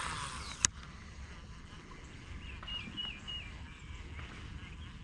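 Baitcasting reel's spool whirring as a cast goes out, for about a second, stopping with a sharp click. A bird gives a few short calls a couple of seconds later.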